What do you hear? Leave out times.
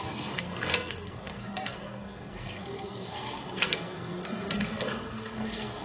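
A cocktail being rolled: the drink and its ice are poured back and forth between a steel shaker tin and a glass. Liquid splashes and ice clatters against the metal and glass with each pour.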